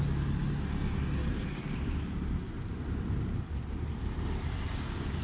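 Traffic noise heard from a moving bicycle: a steady low rumble of wind on the camera microphone mixed with the engines of motorcycles riding close ahead.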